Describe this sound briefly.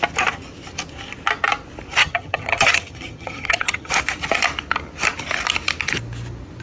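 Foil lid being peeled off a plastic yogurt cup.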